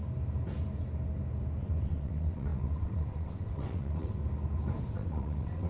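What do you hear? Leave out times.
Steady rumble of a moving passenger vehicle heard from inside the cabin.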